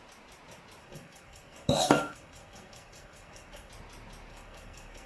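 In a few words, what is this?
spoon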